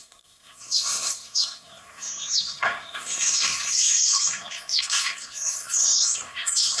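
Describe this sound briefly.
Small birds chirping faintly.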